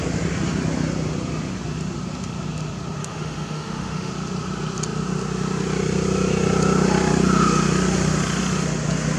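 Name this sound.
vehicle engine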